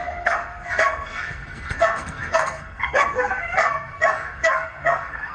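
Short, harsh animal calls repeated about twice a second, loud and close.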